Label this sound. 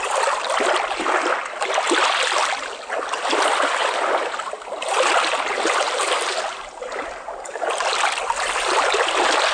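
sea waves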